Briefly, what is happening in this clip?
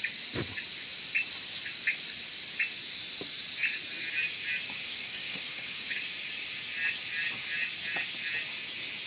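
Chorus of insects: a steady high-pitched chirring with repeated trains of rapid chirps over it.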